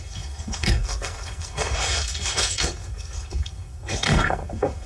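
Kittens scuffling and tumbling on a rug: rustling with scattered small knocks, and one sharp thump about four seconds in.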